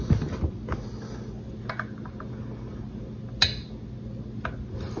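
Small clicks and taps of needle-nose pliers and the metal oil pump against the chainsaw housing while the oiler and its oil-line clips are worked into place: a cluster of knocks in the first second, a few light clicks about two seconds in, and one sharp click a little past halfway.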